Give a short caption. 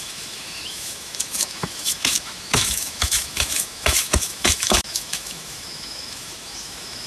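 Wet plaster mix being slapped and patted by hand onto a packed earth wall: quick runs of sharp slaps in bursts with short pauses between. Insects drone faintly underneath.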